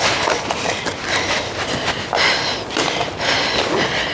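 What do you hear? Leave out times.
Riding noise from a fixed-gear bicycle on an asphalt street: a faint steady hiss broken by irregular clicks and knocks.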